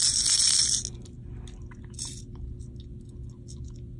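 SPRO Aruku Shad lipless crankbait shaken by hand, its rattles clattering quickly for about the first second, then stopping. A faint steady hum runs underneath.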